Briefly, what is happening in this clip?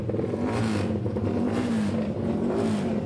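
Several racing motorcycle engines running at once, their pitch rising and falling over and over as they rev up and drop back through the gears.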